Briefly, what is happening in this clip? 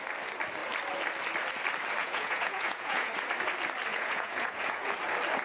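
Crowd of spectators applauding a batter after his run of over-the-fence hits in batting practice.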